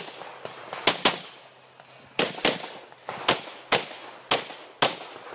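A Glock 34 9mm pistol firing about a dozen rapid shots in a USPSA Production stage, mostly as quick pairs, each shot with a short echo.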